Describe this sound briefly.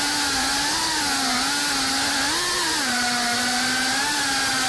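The brushless motors and ducted propellers of a GEPRC Cinelog35 cinewhoop FPV drone buzzing, heard close up from the onboard camera, the pitch rising and falling with the throttle over a steady hiss of prop wash.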